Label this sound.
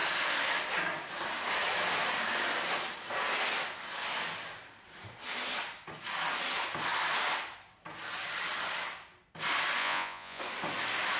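trowel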